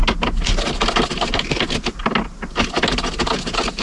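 A screwdriver working at the terminal screws and wires of a main electrical panel: a run of quick, irregular small clicks and ticks.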